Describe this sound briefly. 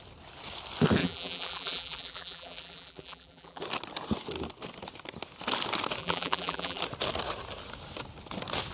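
Paper burger wrapping crinkling and rustling in irregular bursts as it is handled close to the microphone, with a few soft low bumps.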